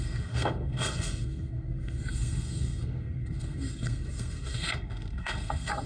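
Loose, unbound pages of a large photo book being handled and shuffled: paper rustling and sliding, with a few sharp paper taps, the loudest about five and a half seconds in.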